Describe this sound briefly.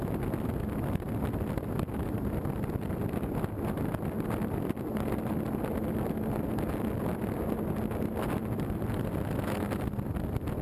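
RC model airplane's engine and propeller running steadily in flight, heard from a camera mounted just behind the propeller, with a steady hum under wind rushing over the microphone.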